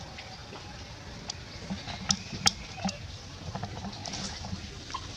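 Outdoor ambience with a steady high hiss, a few sharp clicks near the middle (the two loudest about half a second apart) and faint short chirps.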